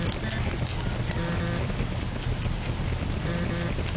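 A rabbit chewing a stalk of Chinese cabbage: a quick run of faint crunching clicks.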